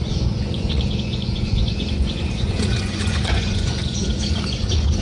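River ambience by a floating fishing platform: water lapping under a steady low hum, with small bird chirps scattered throughout and a few faint clicks about three and a half seconds in.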